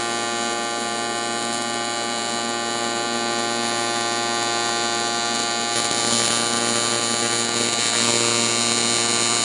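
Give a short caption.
AC TIG welding arc on a preheated cast aluminum intake manifold.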